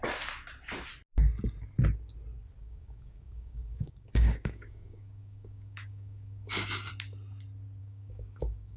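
Knocks and clicks of a plastic jelly mould and its snap-in cap being handled, one knock near the middle louder than the rest. A steady low hum runs under it from about halfway, and a short noisy burst comes about six and a half seconds in.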